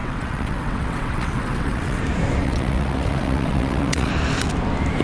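Steady low rumble of distant traffic and wind, with a few sharp clicks about three and a half seconds in as a jet-flame lighter is held to a small firework fountain's fuse.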